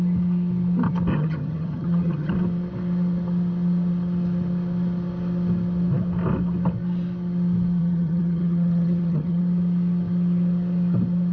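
Offshore race boat's engines idling with a steady low hum, with scattered knocks and rattles in the cockpit.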